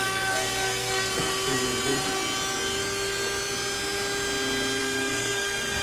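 Shapeoko 2 CNC carver routing a pattern into a wooden board. The router spindle runs with a steady whine, and short low tones shift in pitch as the machine moves the bit through the cut.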